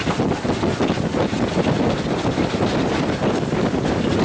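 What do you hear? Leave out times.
Steam train running with a steady rumble and wind buffeting the microphone.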